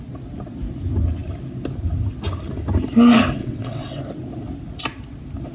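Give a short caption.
Wet, sticky chewing and sharp mouth clicks from a person working a large clump of Sour Skittles.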